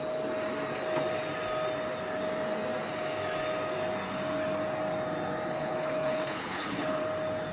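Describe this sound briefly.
Shark Navigator NV201 upright vacuum cleaner running and being pushed back and forth over carpet, a steady motor whine over the rush of air. It is running normally, with no fault found after a reported clog.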